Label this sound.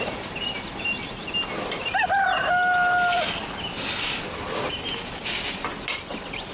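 animal call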